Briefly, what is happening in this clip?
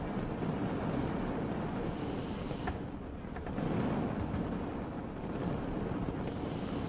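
A boat's engine running at a steady low rumble, with a constant wash of rain.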